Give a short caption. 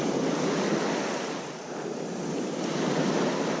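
Sea waves washing onto a rocky shore.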